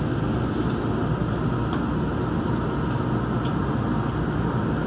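Interior running noise of a Daegu Metro Line 3 rubber-tyred straddle-beam monorail train as it moves off from a station: a steady low rumble and hiss, with a few faint light ticks.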